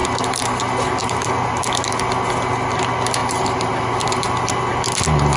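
Small clear plastic zip bag crinkling as it is handled, in a scatter of short sharp clicks and crackles over a steady hum.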